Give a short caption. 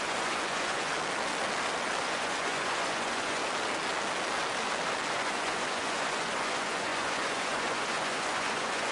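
X'Air microlight's engine and propeller running steadily at high power on a static run-up, heard as a loud, even rush of noise with no change in pitch. After the propeller pitch adjustment it reaches only about 5900 rpm, not enough power.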